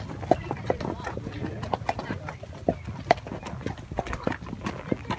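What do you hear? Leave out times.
Horses' hooves on a dirt track, an irregular clip-clop of several horses at a walk.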